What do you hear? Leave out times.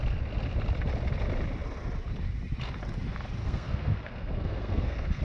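Mountain bike descending fast on a dry, loose dirt-and-gravel trail: tyres crunching and sliding through dust and stones, with scattered knocks and rattles over bumps, under steady wind buffeting on the rider-worn camera's microphone.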